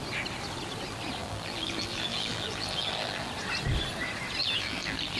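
Many small birds chirping and calling over a steady background hiss, with a single short low thump about four seconds in. The background drops away abruptly near the end.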